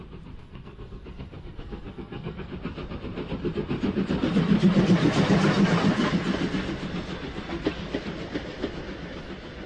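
A train passing by, its rumble and rapid wheel clatter on the rails. The sound swells to its loudest about four and a half to five and a half seconds in, then fades away.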